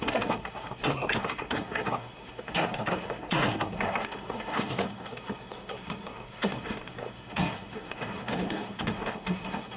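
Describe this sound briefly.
Scattered knocks, scuffs and footsteps of several people moving about.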